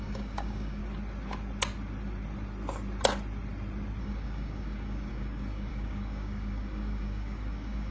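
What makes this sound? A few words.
cat toy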